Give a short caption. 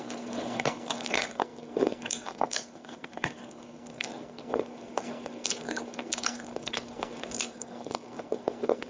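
A hard chunk of dry white clay being bitten and chewed: a long run of sharp, irregular crunches with chewing in between.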